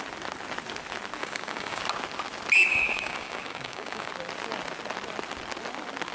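Steady rain falling, with individual drops ticking close to the microphone. About two and a half seconds in, a short high whistle-like tone stands out as the loudest sound, just after a single sharp click.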